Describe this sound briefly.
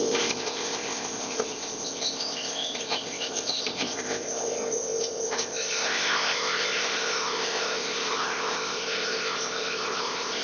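Steel family roller coaster car running along its track, heard from on board.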